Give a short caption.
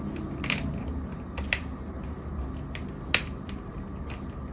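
Irregular sharp clicks and taps, about a dozen at uneven intervals, from hands working at a computer's keyboard, mouse and USB plugs, over a low steady hum.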